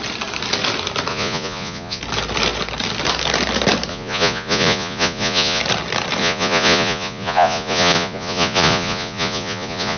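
Clear plastic bag of dried noodles crinkling and crackling as it is handled and slit open with a knife: a steady run of irregular sharp crackles and clicks.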